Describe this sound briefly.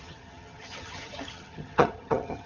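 Kitchen tap turned on, water running into a frying pan in the sink.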